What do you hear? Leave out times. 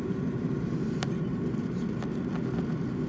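Steady drone of an Airbus A330 in flight, heard from inside the passenger cabin.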